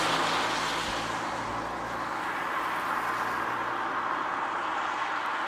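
A car passing on a wet road: tyre hiss with a low engine hum, loudest at the start and fading over the first couple of seconds as it moves off. A steady, quieter hiss remains.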